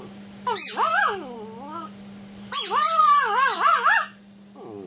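Bichon cross dog "talking": a run of wavering, pitch-bending whine-like vocalizations, the longest and loudest about three seconds in, then a lower falling one near the end. It is the argumentative vocalizing of a dog demanding a toy.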